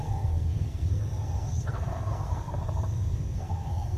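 Wild turkey gobbler gobbling: one full gobble about two seconds in, with shorter, fainter calls before and after it.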